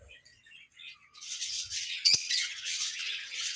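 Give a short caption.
A flock of lovebirds chattering with dense, high-pitched chirps and squawks.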